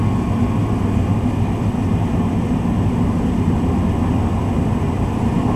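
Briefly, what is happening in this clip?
Steady low rumble of a train running along the track, heard from inside the driver's cab, growing slightly louder over the stretch.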